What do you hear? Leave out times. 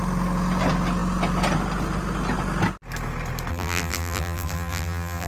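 JCB 3DX backhoe loader's Kirloskar diesel engine running steadily while the bucket tears through a bush and tree branches, with repeated cracking and snapping of wood.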